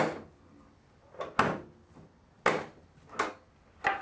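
Folding steel table legs being folded flat onto a plywood tabletop and 2x4 blocks, knocking against the wood: about five sharp clacks spread over a few seconds.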